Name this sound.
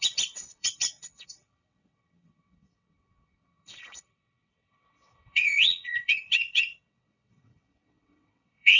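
thrush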